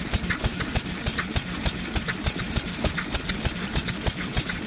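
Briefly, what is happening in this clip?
Syoki 3.5 hp single-cylinder kerosene stationary engine from about 1930, built by Takahashi Works, running steadily at low speed with an even, regular beat of firing strokes.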